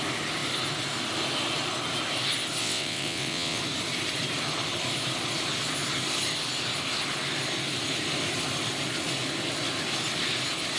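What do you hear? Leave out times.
Kamov Ka-32 coaxial-rotor helicopter's twin turboshaft engines running steadily on the ground after start-up, with its two rotors turning; a continuous, even engine and rotor noise.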